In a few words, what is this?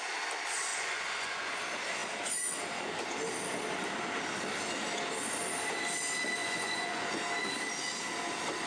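train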